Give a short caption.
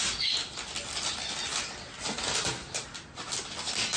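Gift wrapping and packaging being handled and torn open: irregular crinkling and crackling.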